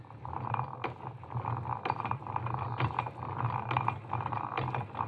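Antique hand-cranked self-advancing pillar drill by the Silver Manufacturing Company, about a century old, being cranked: its cast-iron gears mesh and its flywheel spins, giving a steady run of metallic clicking and clinking.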